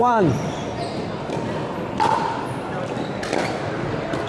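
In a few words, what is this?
pickleball paddle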